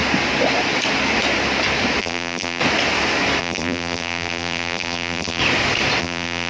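Close-up mukbang eating sounds: irregular wet clicks and smacks of chewing and of fingers mixing rice and curry on a plate, about a dozen scattered, over a steady background hum.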